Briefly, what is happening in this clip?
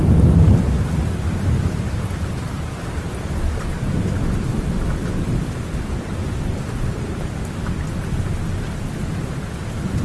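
Thunderstorm ambience.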